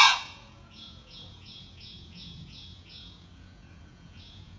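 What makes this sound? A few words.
junglefowl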